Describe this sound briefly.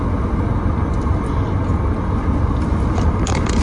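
Steady low rumble inside a car cabin from the idling engine.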